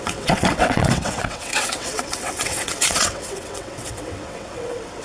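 Paper-wrapped firework tubes and cardboard fountains being handled and shifted in a cardboard box: a run of rustling and scraping, busiest about half a second in, with a second flurry about three seconds in.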